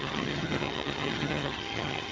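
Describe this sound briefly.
Electric hand mixer running on its lowest speed, its motor whining steadily while the metal beaters churn a thick butter mixture and knock against the plastic bowl.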